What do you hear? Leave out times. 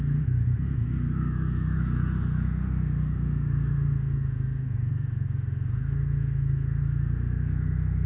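A low, steady rumble, with a high insect trill pulsing evenly over it.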